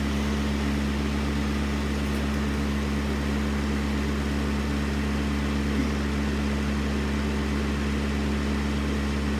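Steady mechanical hum of a running appliance, a constant low drone with a few fixed tones that does not change.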